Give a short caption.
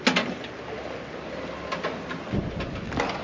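Tow tug running and pulling on a tow cable.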